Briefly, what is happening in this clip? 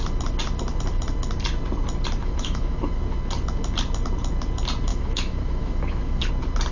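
Close-up chewing of pizza: irregular soft clicks and smacks from the mouth, over a steady electrical hum.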